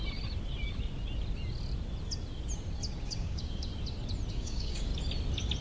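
Wild birds chirping and calling, overlapping high twittering notes, with a run of short, quick downward-swept whistles from about two seconds in, over a steady low rumble.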